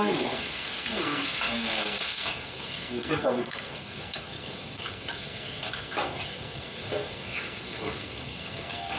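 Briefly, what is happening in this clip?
Food sizzling on a hot teppanyaki steel griddle, with scattered sharp clinks and scrapes of a metal spatula on the griddle and a spoon against a metal sauce boat.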